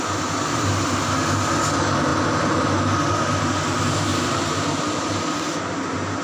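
Kitchen chimney (wall-mounted range hood) with its blower fan running: a steady rush of air with a low hum and a faint high whine, a little louder for a few seconds in the middle.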